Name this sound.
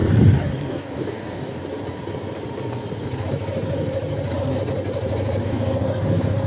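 vehicle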